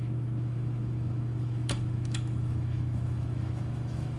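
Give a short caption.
Dover hydraulic elevator running with a steady low hum inside the car.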